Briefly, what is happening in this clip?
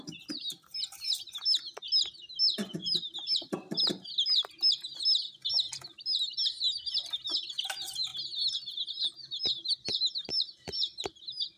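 A flock of baby chicks peeping without pause: many short, high chirps overlapping.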